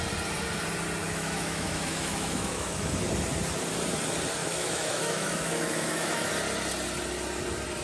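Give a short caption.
Small petrol engine of a powered reel mower running steadily as the mower is pushed across a lawn.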